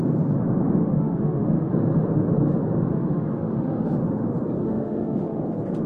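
Steady, continuous rushing noise of a large fire of escaping gas, heard from far off through an open window.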